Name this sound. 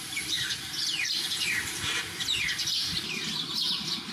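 birds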